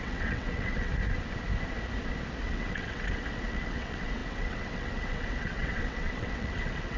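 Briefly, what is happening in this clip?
Wind buffeting the action camera's microphone, a loud uneven low rumble, with a thin steady high whine running underneath.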